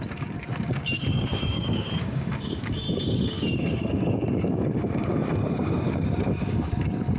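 Cycle rickshaw riding along a city road: a steady rattle and rumble with wind on the microphone and passing traffic. From about half a second in, a high thin squeal is heard for several seconds, stepping down in pitch.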